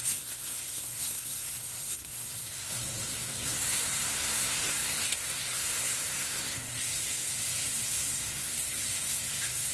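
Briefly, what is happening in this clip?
Sliced onions sizzling in a stainless steel frying pan, with a spatula scraping and stirring through the pan, later through tomato sauce.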